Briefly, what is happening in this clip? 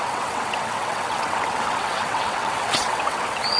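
River rapids rushing steadily, with a few short high bird chirps over them.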